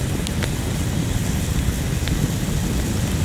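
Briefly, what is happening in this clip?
Wood campfire burning, with a few sharp crackles and pops of the burning sticks, several of them in quick pairs, over a low steady rumble.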